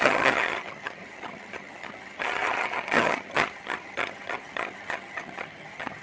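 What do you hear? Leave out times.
Epson L550 inkjet printer running a print job.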